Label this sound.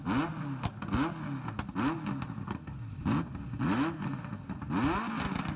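car engine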